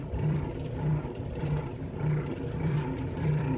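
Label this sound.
motor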